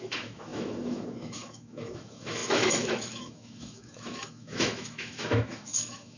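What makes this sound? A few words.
whisk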